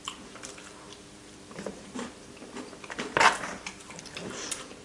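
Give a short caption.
Close-miked eating of soft chocolate truffle cake with whipped cream: irregular wet mouth smacks and chewing, with sharp clicks from the spoon and plastic tray. A faint steady drone of a neighbour's lawn mower runs underneath.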